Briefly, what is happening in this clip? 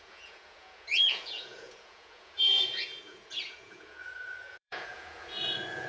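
A small flock of budgerigars chattering, with many short, sharp chirps and squeaky calls coming irregularly.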